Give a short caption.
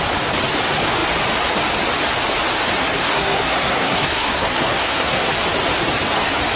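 Waterfall cascading down a tall rock face.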